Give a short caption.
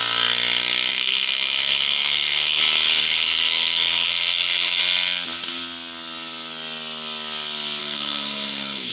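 BMW G 310 R's single-cylinder engine being revved through a MIVV GP Pro aftermarket exhaust.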